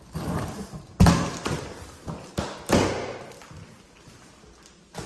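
Cardboard box being pulled open by hand, flaps dragged back and the box knocked: a few sudden thumps, the sharpest about a second in and another near the end, with scraping and rustling of cardboard between them.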